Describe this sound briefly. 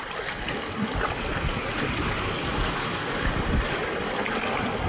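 Small lake waves splashing and washing over rocks and a pebble beach, with wind buffeting the microphone.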